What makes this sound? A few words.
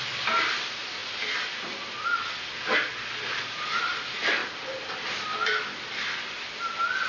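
stir-frying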